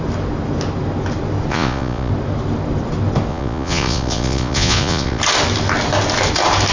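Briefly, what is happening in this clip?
Trading cards being shuffled through in the hands with soft clicks.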